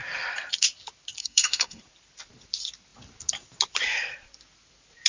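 Felt-tip markers being handled on a desk: a few scattered clicks and light knocks as markers are put down and picked up, with short scratches of marker on paper. Near the end a marker starts stroking on the paper.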